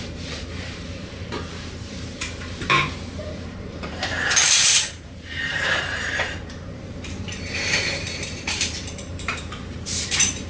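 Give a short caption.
Dishes and cutlery being handled, clinking and knocking against each other now and then.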